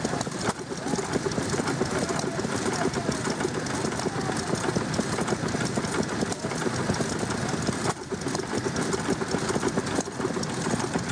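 Termaat & Monahan horizontal stationary petrol engine running steadily, driving a Dawn blower through a long flat belt.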